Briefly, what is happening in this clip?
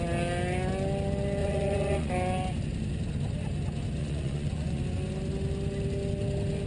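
Sport-bike engines idling with a steady low rumble.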